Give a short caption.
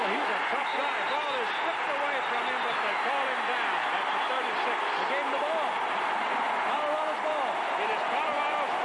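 Large stadium crowd cheering and shouting, a steady dense wall of many voices with no single voice standing out.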